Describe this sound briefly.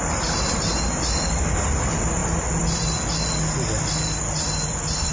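Insects chirring steadily, a high cricket-like trill.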